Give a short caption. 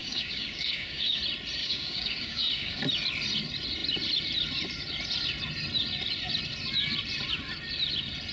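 Small birds chirping and singing faintly over quiet outdoor ambience.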